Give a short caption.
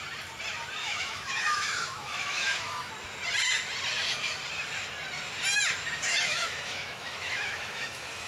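Cockatoo calls: harsh screeching squawks repeated irregularly, some short and some drawn out, with several louder calls standing out.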